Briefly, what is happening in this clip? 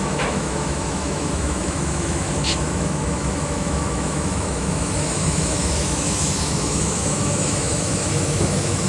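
Paint spray booth running: a steady motor hum with a constant air hiss that swells and eases now and then.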